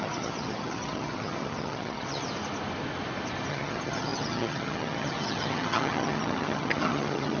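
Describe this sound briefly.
Steady road traffic noise with a flock of white wagtails (Motacilla alba lugens) calling, many short, high calls scattered through, as the birds settle into their communal roost.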